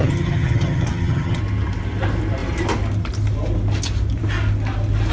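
A steady low hum with irregular light clicks and taps, about one or two a second.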